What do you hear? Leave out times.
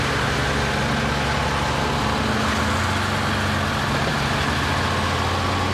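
Large diesel engine of heavy equipment running steadily and loudly close by.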